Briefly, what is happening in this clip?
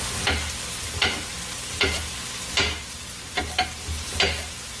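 Chef's knife slicing a patola (ribbed luffa squash) into thin rounds on a cutting board.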